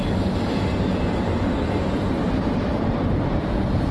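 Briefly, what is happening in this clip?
Freight train rolling past.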